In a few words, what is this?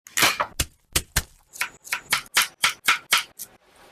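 cutting board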